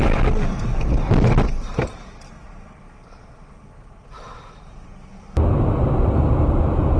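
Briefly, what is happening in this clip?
Dashcam audio of cars on the road.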